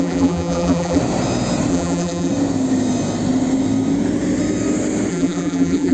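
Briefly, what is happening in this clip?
Diesel engines of a JCB 3CX backhoe loader and a wheel loader working, their pitch rising and falling with the load.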